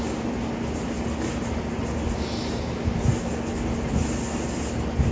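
Steady low hum over quiet room noise, with a few faint soft thumps about three seconds in and near the end.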